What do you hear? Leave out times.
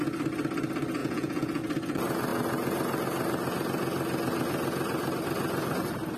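Engine running steadily with a low pulsing hum.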